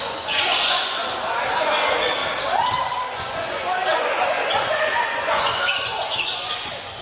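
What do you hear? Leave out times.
Basketball game in an echoing gym: indistinct voices and crowd chatter over a basketball bouncing on the hardwood court.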